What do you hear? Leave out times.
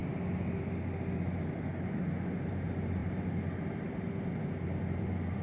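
A stopped passenger train idling at the platform, a steady low hum with a droning tone that holds unchanged throughout.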